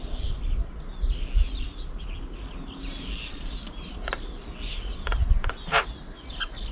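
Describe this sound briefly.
Outdoor birdsong: scattered short bird chirps and calls over a steady high-pitched insect hum, with a low rumble underneath that swells a few times.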